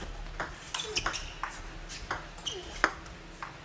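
Table tennis rally: the plastic ball clicking sharply off rackets and table about a dozen times at an uneven pace. It is a defensive exchange, with one player chopping the ball back.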